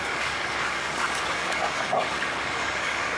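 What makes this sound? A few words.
dog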